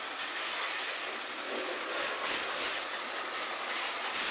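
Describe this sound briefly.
Pressure washer running steadily, spraying water onto a window-type air conditioner's coil during cleaning.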